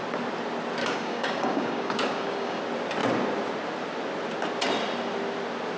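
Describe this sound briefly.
Hard plastic clicks and knocks as a Mercedes-Benz C240 headlight assembly is handled and pushed into place in the car's front end: about ten sharp taps at irregular intervals.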